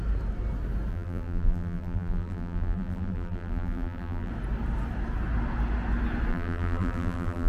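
City street traffic: a steady low rumble of passing vehicles. A steady hum joins about two and a half seconds in.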